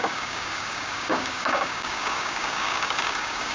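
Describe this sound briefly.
Hammer blows on timber in a wooden roof frame.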